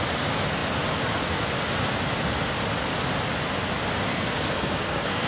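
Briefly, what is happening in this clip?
Muddy, sediment-laden river in flood rushing through large standing waves.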